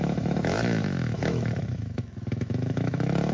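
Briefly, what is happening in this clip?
Honda Grom's freshly built 205cc stroker single-cylinder, four-valve engine running. It is revved up and back down several times.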